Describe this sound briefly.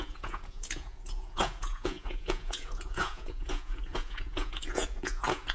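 Close-miked eating of large whole prawns: crackling of the shells being peeled, and wet chewing and crunching with many small clicks throughout.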